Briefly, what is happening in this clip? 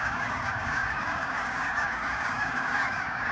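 A large flock of migrating geese honking overhead, a dense, steady chorus of many overlapping calls.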